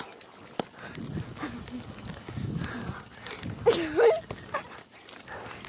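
Bicycle riding fast on pavement: tyre and wind rumble, with a single click about half a second in. About three and a half seconds in comes one short, loud, high call that bends in pitch.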